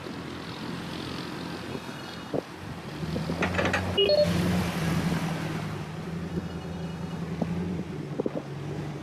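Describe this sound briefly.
Pickup truck engines working under load as a Ford F-250 tows a stuck Chevy Silverado through soft beach sand on a tow rope.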